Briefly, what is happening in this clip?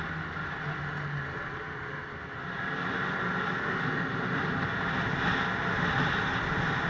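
Snowmobile engine and track running steadily, heard from the sled while riding over packed snow.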